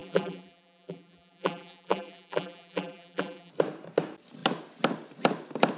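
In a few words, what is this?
hammer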